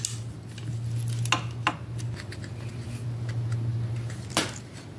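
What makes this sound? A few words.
hand handling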